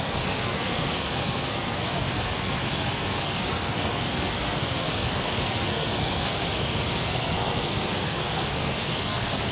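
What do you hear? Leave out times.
A fast, rough mountain beck rushing and churning over boulders in white-water cascades, a steady full rush of water.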